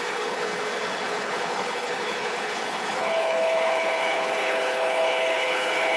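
Model trains rolling on three-rail track with a steady rumble. About two and a half seconds in, an MTH model diesel's sound system starts a multi-note horn chord, which holds steady to the end.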